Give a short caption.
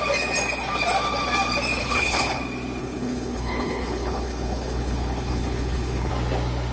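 Bobcat E27z mini excavator's diesel engine running.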